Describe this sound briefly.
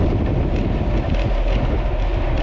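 Loud, steady wind buffeting the microphone during a bicycle race.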